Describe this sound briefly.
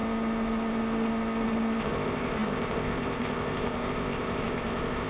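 2021 Kawasaki Ninja ZX-6R's inline-four through its stock exhaust, heard from the rider's seat.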